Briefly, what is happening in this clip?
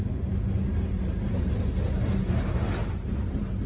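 Freight train of coal hopper cars rolling past close by: a steady rumble of steel wheels on rail, with a few brief sharper sounds standing out now and then.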